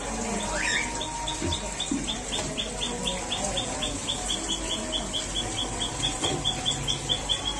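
A cricket chirping: a steady run of short high pulses, about five a second, that starts about a second in and merges into a continuous trill near the end.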